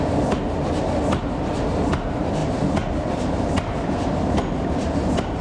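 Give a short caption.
Power forging hammer striking a glowing workpiece in a rapid, regular series of blows over steady machinery noise. Each blow forge-welds a tool-steel facing onto an iron knife body.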